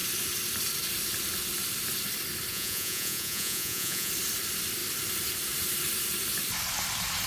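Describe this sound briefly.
Sliced bacon and garlic frying in oil in a pan.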